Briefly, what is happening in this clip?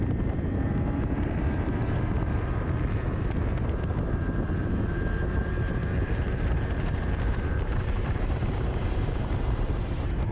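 2020 Kawasaki Ninja 400's parallel-twin engine running hard at racing speed, heard onboard under heavy wind noise.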